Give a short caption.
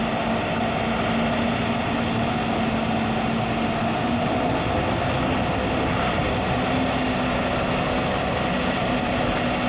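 Motorboat engine running steadily at speed while towing an inflatable tube: a constant drone under the rush of wind and water.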